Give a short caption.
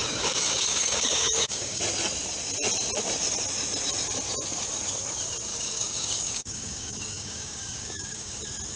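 Steady insect chirping, typical of crickets in late-summer woods.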